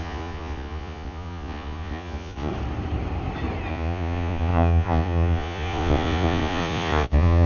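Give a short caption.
Hakodate city streetcars running on street track, the tram's motors and steel wheels on the rails as one passes and another approaches.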